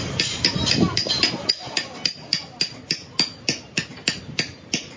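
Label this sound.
hammer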